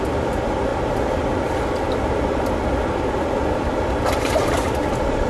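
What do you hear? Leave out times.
A steady outdoor drone with a continuous mechanical hum and a low rumble of wind on the microphone, unchanging throughout.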